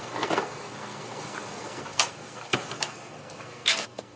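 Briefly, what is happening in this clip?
Bakery dough sheeter running with a steady motor hum as laminated dough passes through its rollers, under frequent sharp clacks and knocks.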